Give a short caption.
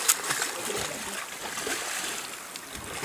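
Water splashing as a large hooked yellowtail amberjack thrashes at the surface, with a few short sharp splashes over a steady wash of wind and sea.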